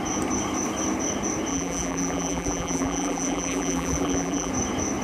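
A faint, high-pitched chirp pulsing evenly about four times a second, like an insect calling, over a faint steady low hum.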